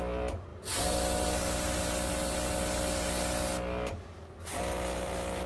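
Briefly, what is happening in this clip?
Airbrush kit's small compressor running with a steady hum and a hiss of air spraying temporary ink through the airbrush.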